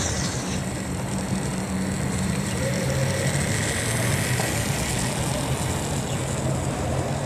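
A battery-powered Hape Propeller Engine toy train running on plastic track: its small electric motor and spinning nose propeller whir steadily over a low, continuous hum, with a faint whine rising and falling around the middle.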